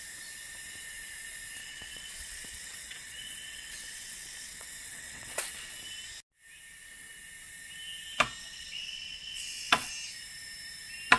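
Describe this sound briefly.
Steady high hiss of forest insects.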